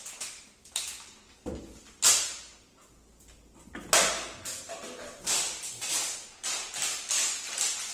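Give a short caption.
A Labrador retriever's claws clicking and scrabbling on a hard floor as it runs and turns, in repeated bursts of quick taps with short pauses between.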